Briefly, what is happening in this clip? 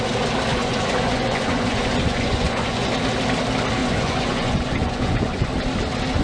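FRS Vac 1450 mobile vacuum filtration unit running: a steady machine hum from its pumps and vacuum system, with a few steady low tones under an even rushing hiss.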